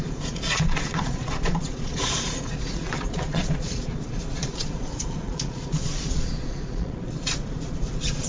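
Trading cards and their packaging being handled: scattered light clicks, scrapes and rustles, with a knock about half a second in.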